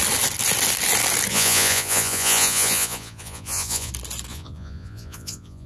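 Clear plastic bag crinkling and rustling as hands unwrap a wristwatch from it, for about three seconds. The sound then drops off to a few faint clicks.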